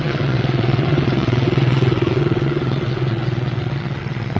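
An engine running steadily, getting a little louder about two seconds in and then easing off.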